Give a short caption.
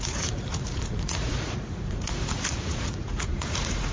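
Homemade slime being mixed and worked, giving a quiet, irregular run of sticky crackles and clicks.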